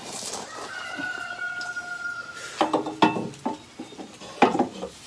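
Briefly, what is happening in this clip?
Metal knocks and clanks as a muffler is worked onto a car's exhaust pipe.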